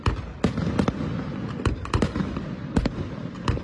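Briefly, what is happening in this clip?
Aerial fireworks bursting in quick succession: many sharp bangs one after another over a low rumble.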